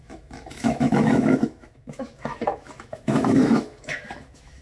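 Cardboard box's zipper-pull tear strip being ripped open: two hard rough tearing rips about two and a half seconds apart, the first about a second in and the longer of the two, with fainter crackling of the cardboard between.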